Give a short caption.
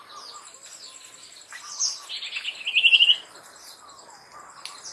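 Wild birds chirping and calling, a rapid scatter of short high chirps with several louder whistled calls that sweep in pitch.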